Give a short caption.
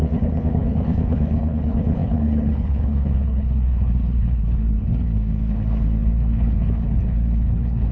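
Yamaha R6 inline-four engine with an Akrapovič exhaust running at low revs as the motorcycle rolls slowly.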